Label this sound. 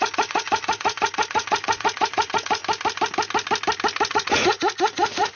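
model engine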